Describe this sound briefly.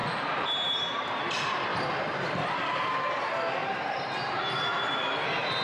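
Din of a busy multi-court volleyball hall: many indistinct voices, volleyballs bouncing on the hard floor, and a few short high squeaks.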